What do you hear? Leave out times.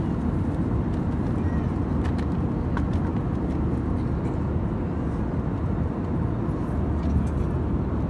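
Steady cabin noise of an Airbus A320-214 in flight: the low, even rush of airflow and its CFM56 engines, with a faint steady hum. A few light paper taps and rustles from handling a magazine's pages.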